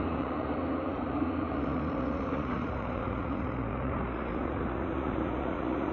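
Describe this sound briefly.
Diesel engine of a JCB tracked excavator running steadily under load as it digs earth and loads a tractor trailer. A tractor's engine runs alongside it.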